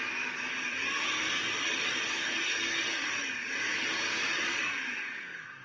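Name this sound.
food processor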